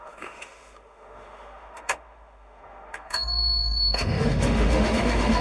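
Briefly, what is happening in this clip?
Cold start of an M925A1 five-ton truck's Cummins NHC-250 straight-six diesel.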